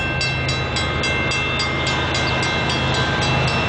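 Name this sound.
freight train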